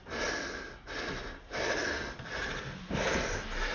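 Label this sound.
breathing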